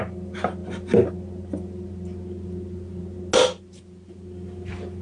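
Sliding wooden panel of a jewelry box's secret compartment being worked by hand: a few light wooden clicks and taps, with one louder knock about three and a half seconds in.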